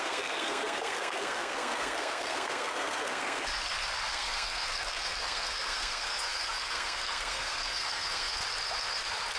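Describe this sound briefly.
Steady rushing hiss like rain or running water.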